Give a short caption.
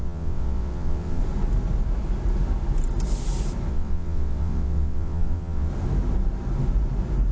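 A car being driven through town, heard from inside the cabin: a steady low rumble of engine and road noise.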